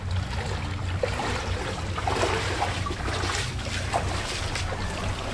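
Shallow seawater splashing and sloshing around the legs of people wading near the shore, over a steady low rumble.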